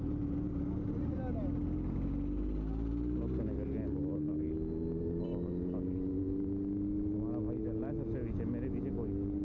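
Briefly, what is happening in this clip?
Honda CBR650F inline-four engine pulling through the gears on the road.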